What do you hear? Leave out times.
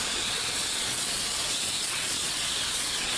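Water hose spraying onto a flatfish on a wooden cutting block to rinse it.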